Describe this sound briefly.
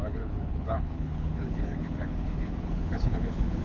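Engine and road noise of a moving car heard from inside the cabin, a steady low rumble.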